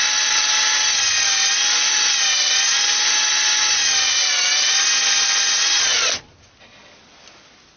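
Cordless battery drill driving a lathe tool-post drill, its motor whining steadily as it drills a hole in an aluminium die holder. The pitch sags slightly a couple of times under load, and the whine stops suddenly about six seconds in.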